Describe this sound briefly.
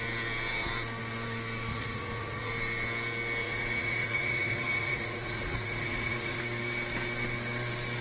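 Honda scooter's small engine running steadily while riding, a constant engine drone.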